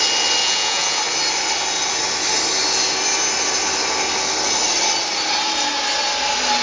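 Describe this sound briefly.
RIDGID R45171 15-amp compact table saw running steadily, its 10-inch blade ripping a thin sheet of veneered plywood: a steady motor whine under the cutting noise.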